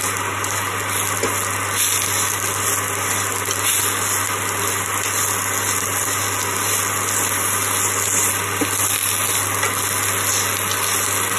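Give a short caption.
Spatula stirring and scraping a dry mixture of ground coconut, rice and spices as it fries in a kadai, with a faint sizzle and scattered short taps against the pan. A steady low hum runs underneath.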